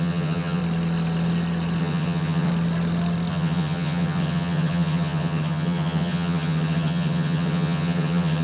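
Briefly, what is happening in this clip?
Lamborghini Aventador's V12 idling steadily with a deep, even hum, not revved.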